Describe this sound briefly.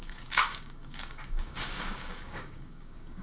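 Hockey card pack wrapper being torn open and crinkled by hand.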